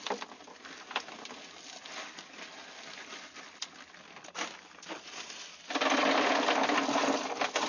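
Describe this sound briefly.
Drainage-rock gravel poured from a plastic bag, the stones clattering onto the gravel bed and a plastic sump basin in four long pours, with quieter rattling and shifting of stones between them.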